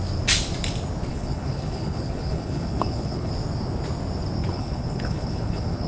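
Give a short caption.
Night insects calling in one steady, unbroken high-pitched drone.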